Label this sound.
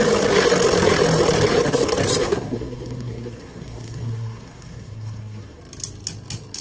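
spinning top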